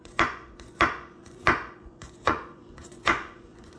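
Kitchen knife slicing peeled garlic cloves on a wooden cutting board: six sharp knife strikes against the board at an even pace, a little under a second apart.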